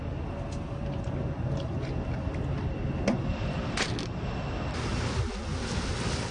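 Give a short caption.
Road and engine noise inside a moving van.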